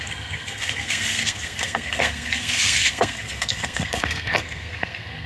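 Kittens suckling at their mother cat: a few soft, irregular clicks and smacks over a faint low hum.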